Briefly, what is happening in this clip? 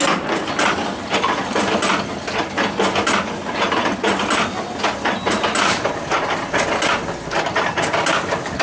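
Automatic chain-making machinery running, with a rapid, regular metallic clacking as the links are worked.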